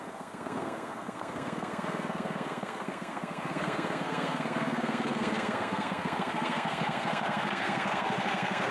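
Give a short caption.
Go-kart's small engine running, getting steadily louder as the kart approaches, its pitch rising and falling with the throttle.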